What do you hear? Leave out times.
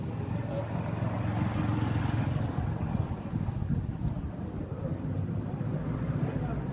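Roadside sound: men's voices talking indistinctly over traffic.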